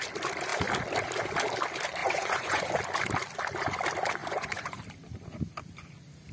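Water splashing and sloshing in a tub as a hand scrubs a muddy toy under the surface. It is busy for about five seconds, then dies down to gentle lapping.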